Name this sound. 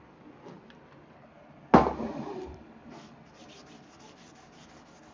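knife sharpening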